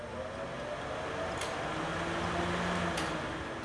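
Electric fan running, a steady whirring rush that swells a little in the middle and eases near the end, with a faint hum partway through and two faint ticks.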